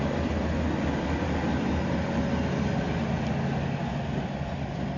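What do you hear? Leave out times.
Romanian 060-EA-type electric locomotive passing close by on the track.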